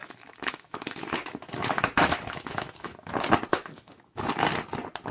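Thick plastic MRE meal bag crinkling and rustling loudly in repeated bursts as it is torn and worked open by hand.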